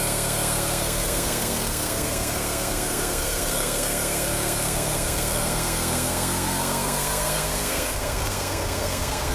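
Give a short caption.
Harley-Davidson Pan America's liquid-cooled Revolution Max 1250 V-twin, on its stock exhaust, under way with steady wind noise.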